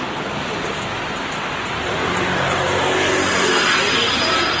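City street traffic, with a motor vehicle's engine hum growing louder about halfway through as it drives past, then easing off.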